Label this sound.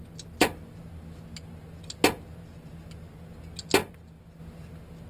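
ratchet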